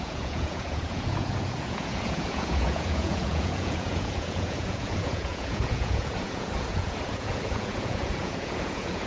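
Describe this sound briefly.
A small rocky stream rushing and splashing over stones in a shallow cascade.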